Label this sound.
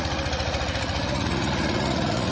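roller engine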